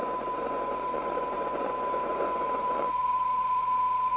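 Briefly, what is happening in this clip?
A Jopix AP6 CB radio's receiver reproducing a steady 1 kHz test tone from a signal generator during a SINAD sensitivity test.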